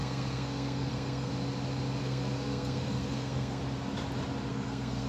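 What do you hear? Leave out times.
Scania OmniCity bus's engine running with a steady low drone and road noise, heard from inside the passenger saloon.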